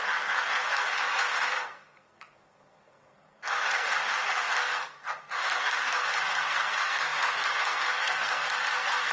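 CGB SM-002 mini chain-stitch sewing machine running, its needle stitching fabric in a fast, even run of strokes. It stops about one and a half seconds in, a small click follows, and it starts again about three and a half seconds in, dropping out briefly once more, as its pedal is pressed and released.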